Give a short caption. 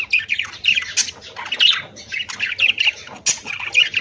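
Budgerigars chattering continuously: a stream of short chirps, warbles and squawks with sharp clicks among them.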